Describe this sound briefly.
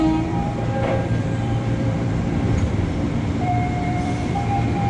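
Electric commuter train standing at a station platform with a steady low hum from its onboard equipment.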